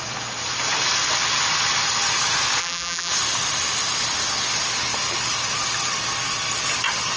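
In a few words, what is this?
deep frying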